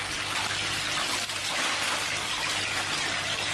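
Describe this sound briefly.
Water splashing and sloshing as a koi is handled in shallow water on a measuring mat, with a continuous rush of running water and a steady low hum underneath.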